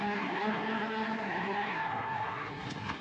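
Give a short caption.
BMW E46, with a welded differential and a short 3.45 final drive, drifting in circles: the rear tyres squeal and skid steadily while the engine revs high.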